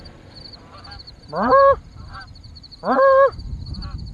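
Canada geese honking: two loud honks, each rising and then held, about a second and a half apart, with fainter honks from other geese in the flock around them.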